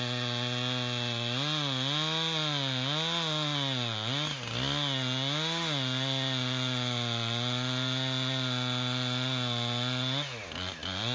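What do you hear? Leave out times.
Husqvarna 455 Rancher 55 cc two-stroke chainsaw with a 24-inch bar and skip-tooth chain idling.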